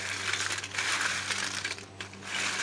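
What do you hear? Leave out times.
A hand stirring a steel bowl of crisp, freshly fried rice-flour snack pieces, which rustle and clatter against each other and the bowl.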